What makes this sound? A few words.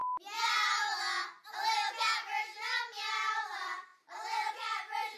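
singing voice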